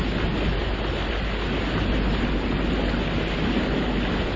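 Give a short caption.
Steady wind buffeting the microphone over the rush of water along the hull of a boat under way.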